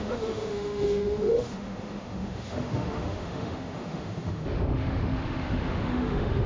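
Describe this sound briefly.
Racing trimaran under way at sea: a steady rumble of the hull with knocks and rattles inside the cabin.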